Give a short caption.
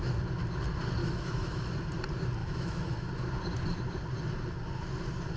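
Mountain bike descending at speed, heard through a GoPro: a steady rush of wind on the microphone and tyres rolling over rough ground, with small rattles and clicks from the bike.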